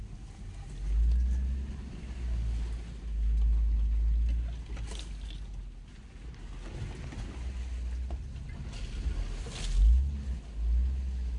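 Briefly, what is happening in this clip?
Inside the cabin of a 4WD crawling over a rough bush track.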